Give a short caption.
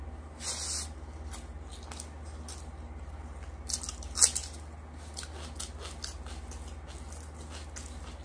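Fingers mixing and squishing rice on a metal plate: wet squelching with many small, sharp clicks and smacks.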